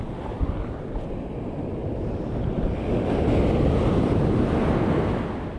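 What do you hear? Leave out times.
Ocean surf breaking on a beach.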